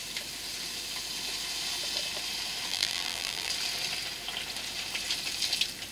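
Sausages, onions and mushrooms sizzling in a hot frying pan, a faint steady hiss that grows louder in the middle as water is poured in for the gravy.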